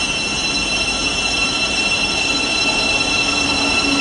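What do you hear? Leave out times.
Thameslink Class 700 electric multiple unit pulling out of an underground platform and gathering speed. A steady high whine runs throughout, and the rumble of the wheels grows louder as the carriages pass.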